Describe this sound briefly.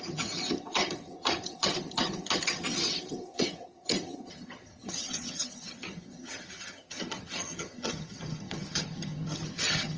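Hands fitting XPS foam board formers and balsa strips together: irregular light clicks, taps and rubbing of the parts being handled and pressed into place.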